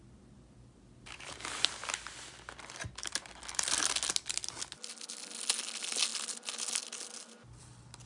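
Thin clear plastic food wrapper crinkling and being torn open by hand. It starts about a second in, comes in a run of sharp crackles, and stops shortly before the end.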